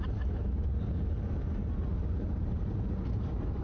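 Steady low rumble of a car driving along a wet road, heard from inside the cabin.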